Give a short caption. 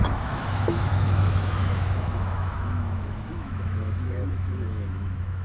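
Outdoor background noise: a steady rushing with a constant low hum, rising and falling gently in level.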